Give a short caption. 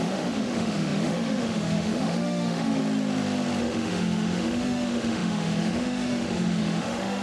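Ferrari 156/85 Formula One car's 1.5-litre turbocharged V6 running stationary and being revved in repeated short blips.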